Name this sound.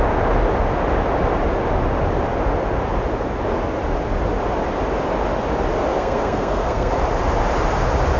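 wind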